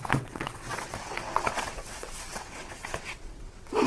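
Soft rustling of a fabric play mat with a plastic pouch being rolled up by hand, with scattered light clicks and taps from the small plastic toy pieces packed inside.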